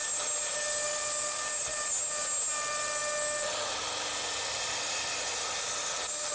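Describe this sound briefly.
A CNC router spindle routing a scroll pattern into a wood board: a steady high whine with a few even tones over the hiss of the bit cutting.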